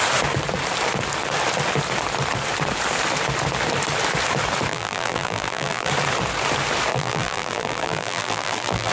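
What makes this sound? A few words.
rain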